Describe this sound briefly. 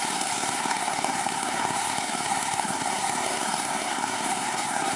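Chinese D30 diesel engine of a ditch-digging tractor running steadily under load as its cage wheels churn through a muddy paddy.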